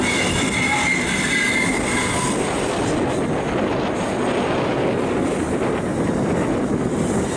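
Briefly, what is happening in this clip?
Double-stack intermodal container train rolling past on curved track: a steady rumble and rattle of wheels and cars.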